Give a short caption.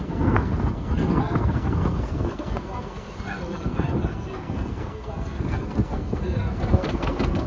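A fishing boat's engine running under way, with rushing water and wind.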